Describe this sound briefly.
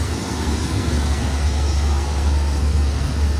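Diesel-hauled passenger train running past close by.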